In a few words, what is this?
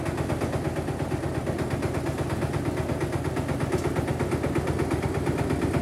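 engine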